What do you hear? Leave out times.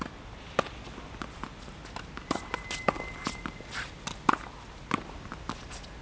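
Tennis ball being hit against a practice wall: a run of sharp, irregular knocks from racket strikes.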